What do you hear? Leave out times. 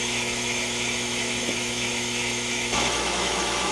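Steady electrical mains hum with faint hiss.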